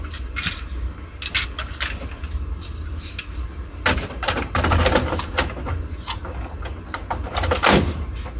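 Plastic parts and covers of an HP office printer being handled during a maintenance-kit install: scattered clicks and knocks, a stretch of scraping and rattling about four seconds in, then one loud snap about seven and a half seconds in as a part is pushed home.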